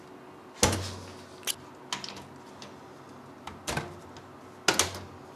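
Sharp clicks and knocks, a handful of separate ones spread about a second apart, the loudest near 1 s and 5 s in, as the mesh top panel of an Intel NUC 13 Extreme case is unclipped and pulled off by hand.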